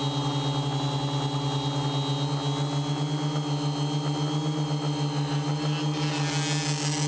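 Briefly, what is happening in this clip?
Multirotor drone's electric motors and propellers running in flight, a steady buzzing hum with several pitches that waver slightly as the throttle changes, heard from the drone's onboard camera.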